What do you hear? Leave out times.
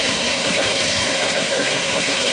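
Manual treadmill in use: the belt and rollers running under a person's walking steps, a steady rolling rumble with footfalls on the deck.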